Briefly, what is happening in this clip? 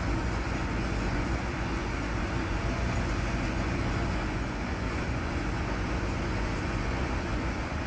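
John Deere backhoe loader's diesel engine running steadily at a low, even speed.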